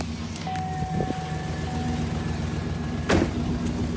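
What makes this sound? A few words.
truck engine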